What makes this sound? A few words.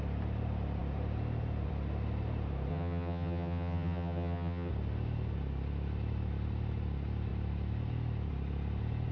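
UTV engine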